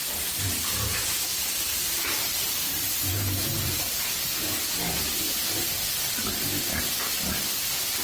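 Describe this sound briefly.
Domestic pigs grunting in short, low, irregular bursts over a steady hiss.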